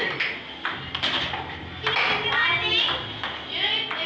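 Table-tennis ball clicking off paddles and the table several times in quick, uneven succession during a rally.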